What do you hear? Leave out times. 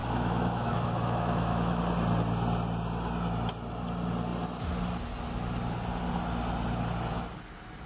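Mercedes-Benz 1113 truck's six-cylinder diesel engine running at low speed, its note shifting up and down several times as the truck moves along.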